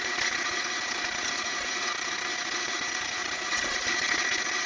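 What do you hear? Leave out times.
Combine harvester running while cutting corn, heard from inside the cab: a steady mechanical hum with several high, steady whines.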